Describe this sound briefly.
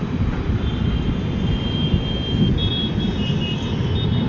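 Express train's coaches rolling past at speed: a steady rumble and clatter of wheels on rail, mixed with road traffic.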